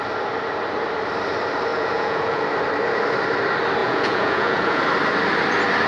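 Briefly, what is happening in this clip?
CFR class 060-EA electric locomotive hauling a passenger train as it pulls into the platform and passes close by. Its steady hum and rolling wheel noise grow louder as it draws level.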